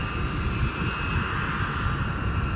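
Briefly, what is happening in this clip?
Jet engine of an F-35B running on the aircraft carrier's deck before take-off: a steady high whine over a low rumble.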